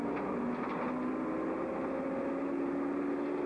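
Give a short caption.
City bus's diesel engine running as the bus drives along the road, heard from inside the driver's cab; its pitch climbs slowly as it picks up speed, over steady road noise.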